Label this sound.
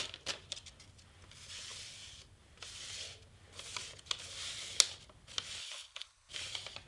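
paper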